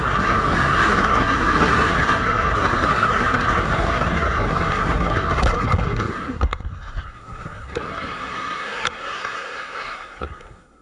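Freefall wind rushing loud and steady over the camera's microphone. About six seconds in it drops away as the parachute opens, fading to a much quieter rustle under the canopy with a few sharp knocks.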